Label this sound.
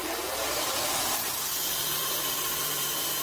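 belt grinder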